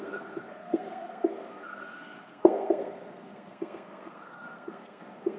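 Marker writing on a whiteboard: a string of short squeaky strokes and light taps, with a sharper tap nearly two and a half seconds in.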